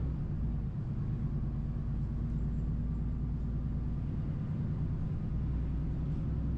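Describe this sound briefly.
Seoul city bus driving, heard inside the cabin from the back seat: a loud, steady low drone with a higher whine that rises in pitch as the bus gathers speed, drops back and rises again.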